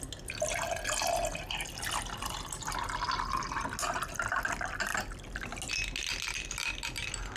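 Water poured from a large insulated jug into a ceramic mug, starting about half a second in, its pitch rising as the mug fills. The pour stops about four and a half seconds in and is followed by a few light clicks and knocks.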